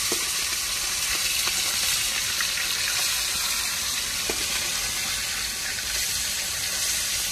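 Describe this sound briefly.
Marinated fish pieces frying in a pan of hot oil.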